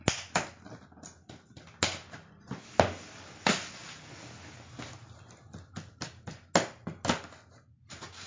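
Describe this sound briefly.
A thin screwdriver tip stabbing and slitting the packing tape along the seams of a cardboard box: a dozen or so short, sharp scraping and tearing strokes against the cardboard.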